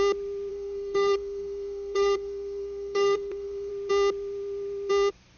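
Countdown leader at the head of a broadcast videotape: a steady test tone with a louder, buzzier beep once a second, six beeps in all. The tone and beeps cut off suddenly about five seconds in, leaving faint tape hiss.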